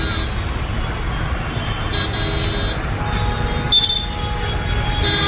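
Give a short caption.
Dense city traffic rumbling at crawling pace.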